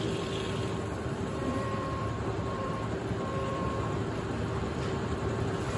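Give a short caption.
Circular sawmill running with a steady tone.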